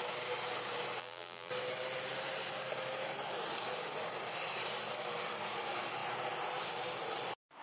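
Steady high-pitched insect drone, one unbroken tone over a general hiss of forest background; it cuts off sharply near the end.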